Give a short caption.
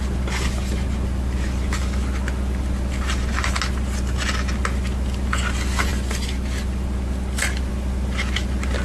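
White paperboard packaging insert being handled and pried open by hand.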